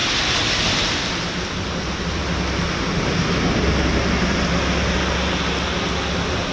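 Heavy monsoon rain pouring steadily, a dense even hiss, with a low rumble swelling underneath through the middle.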